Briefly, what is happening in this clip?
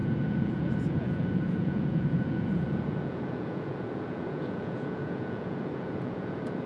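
Steady drone of an airliner cabin.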